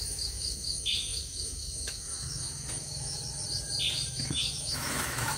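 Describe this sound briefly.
Outdoor rural ambience.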